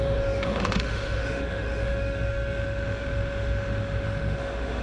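Steady machine hum: a low rumble with a constant mid-pitched whine, as from a running electric motor, with a couple of faint clicks about a second in.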